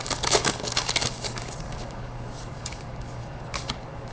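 Foil trading-card pack wrapper crinkling as the cards are pulled out, then a few soft clicks of cards being handled, over a steady low hum.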